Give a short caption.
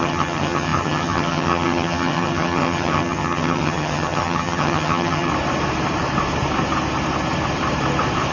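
Car engine running steadily in gear with a jacked-up front wheel spinning freely, and a steady noise from the wheel hub where it should be silent, which the owner takes for a worn wheel bearing.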